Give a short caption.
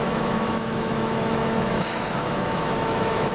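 Steady machinery noise of an aluminium wheel forging hydraulic press line: a continuous hiss with a low hum and a few held tones that come and go, at a constant level.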